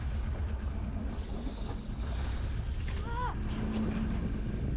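Boat engine running steadily under wind noise on the microphone, with a short falling cry about three seconds in.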